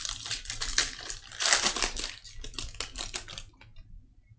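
Foil wrapper of a Panini Contenders football card pack crinkling with many small crackles as it is torn open, loudest about two seconds in and dying away before the end.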